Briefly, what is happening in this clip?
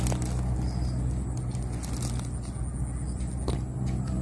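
A steady low hum, like a distant motor running, with a few sharp crackles and clicks scattered through it.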